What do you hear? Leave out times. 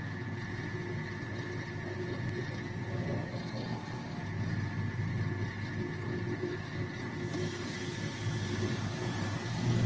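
Automatic self-returning dough sheeting machine running: its electric motor and rollers make a steady hum with a faint whine.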